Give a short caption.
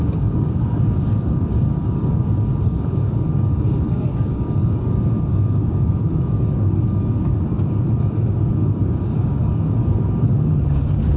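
Cabin noise of an ATR 72-600 turboprop airliner on final approach: a loud, steady drone from its Pratt & Whitney PW127M turboprop engines and propellers.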